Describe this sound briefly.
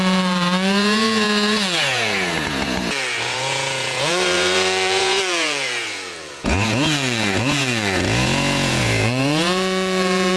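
Husqvarna two-stroke chainsaws running at high revs, cutting wood, in several short clips that cut abruptly from one to the next. The engine pitch falls as the throttle is let off and climbs again when revved.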